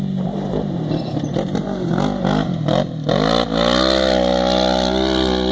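Off-road rally buggy engine revving at rising and falling pitch as it comes over the rough track, then climbing sharply about three seconds in as it passes close and holding high revs as it pulls away.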